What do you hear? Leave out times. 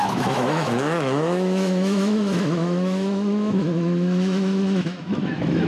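Rally car engine at high revs through a corner. The pitch dips and climbs as the driver lifts off and gets back on the throttle.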